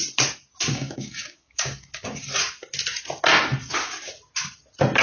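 A deck of tarot cards being picked up and handled: an irregular string of short rustles and taps.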